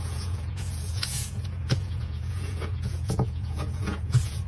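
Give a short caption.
A sheet of paper being folded and creased by hand on a wooden table: soft rustling and scraping as the fingers press and run along the folds, with a few sharp ticks and taps. A steady low hum runs underneath.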